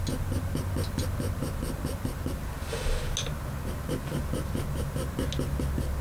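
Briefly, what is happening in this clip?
Coloured pencil scratching on paper in quick, short, repeated strokes as fur lines are drawn.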